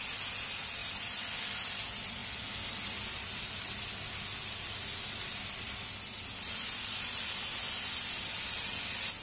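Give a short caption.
Optical sorting machine for bolts and screws running at about 270 pieces a minute, giving a steady hiss with a constant low hum underneath.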